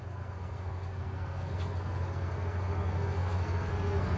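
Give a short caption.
Caterpillar 988B wheel loader's V8 diesel engine running with a steady low rumble that grows gradually louder.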